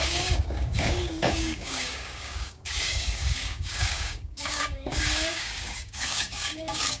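Rough scraping strokes in an uneven run, each lasting a fraction of a second to about a second, with short breaks between them.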